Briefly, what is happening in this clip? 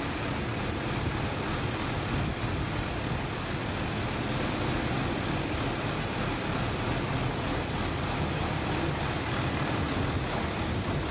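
Caterpillar 320D hydraulic excavator running steadily, its diesel engine and hydraulics working as the upper structure swings round and the boom lifts the bucket.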